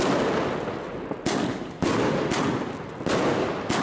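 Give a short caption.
Three Rainbow Twinkler fireworks cakes with 30 mm tubes firing together.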